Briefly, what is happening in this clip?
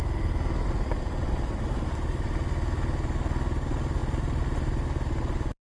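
Single-cylinder four-stroke mini motorcycle engine running steadily on the move, with heavy low rumble.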